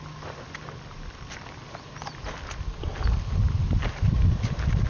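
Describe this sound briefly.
Footsteps and handling noise from walking with a handheld camera between garden rows: scattered light clicks.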